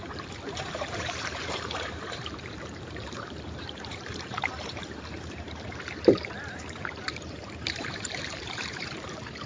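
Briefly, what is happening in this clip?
Steady low rumble of river water and wind at the water's edge.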